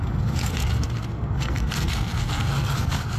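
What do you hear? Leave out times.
Small plastic action-figure parts and dirt rattling and scraping in a plastic shopping basket shaken to sift the dirt out through its slots: a continuous clatter of many small clicks.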